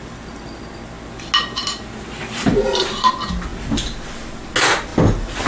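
Several sharp clinks and knocks of hard objects being handled. A clink about one and a half seconds in rings briefly, and the louder knocks come about a second before the end.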